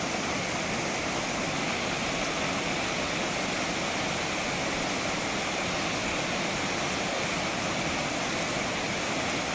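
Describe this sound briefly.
Fast mountain stream rushing over a rocky bed in white-water rapids, a steady full sound of running water.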